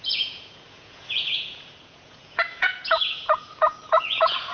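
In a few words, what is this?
turkey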